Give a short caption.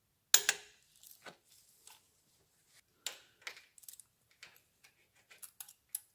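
Several short bursts of rapid metallic clicking from a ratchet torque wrench and socket tightening a valve-adjuster locknut on a Yamaha Drag Star 1100's cylinder head, the locknut being brought up to its 27 Nm torque.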